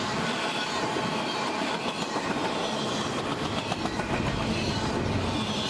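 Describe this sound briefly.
Double-stack intermodal container train rolling past at speed: a steady rumble and clatter of steel wheels on the rails as the loaded well cars go by.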